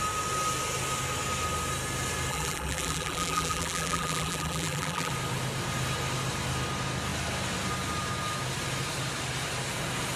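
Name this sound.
diesel locomotive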